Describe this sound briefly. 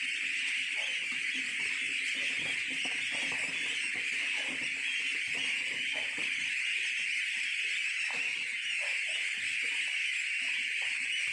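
A flock of hundreds of 18-day-old goslings peeping together in a dense, steady, high-pitched chorus: hungry goslings calling impatiently while they wait to be fed.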